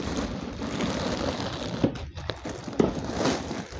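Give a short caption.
Clear polythene bag rustling and crinkling as it is pulled off a new printer, with scattered sharper crackles.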